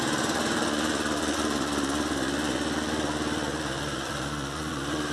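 Engine of a tuned street-drag motorcycle with a performance camshaft, idling with a steady, even pulse.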